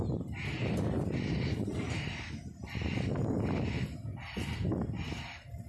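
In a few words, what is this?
wind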